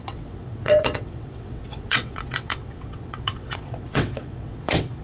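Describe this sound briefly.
A stack of Topps Chrome baseball cards being handled and thumbed through: scattered sharp clicks and snaps of the card edges against each other, the two loudest late on.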